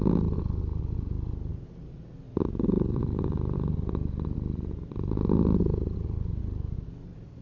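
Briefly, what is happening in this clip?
Domestic cat purring.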